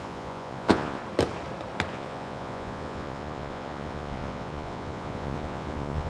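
Hard plastic Pelican case hitting the pavement after a drop from the top of a silo, then bouncing twice: a loud crack about a second in and two weaker knocks in the next second. A steady outdoor hum follows.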